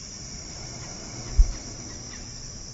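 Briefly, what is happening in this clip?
Steady high-pitched chorus of insects in a field. There are a few faint knocks.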